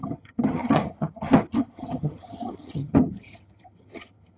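Cardboard box being handled: a quick run of knocks, scrapes and rustles as the box and its flap are moved and set down, dying away to a few light ticks after about three seconds.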